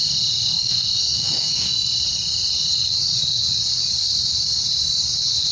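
Steady high-pitched chorus of insects, crickets among them, with a second thin steady trill that stops about halfway through. A few faint soft rustles of rope and canvas being handled lie underneath.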